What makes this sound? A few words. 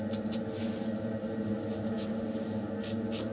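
safety razor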